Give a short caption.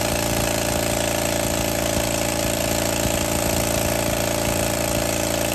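Detroit-badged Deutz diesel engine running loud and flat out at a steady, unchanging speed, being deliberately run to destruction in a runaway.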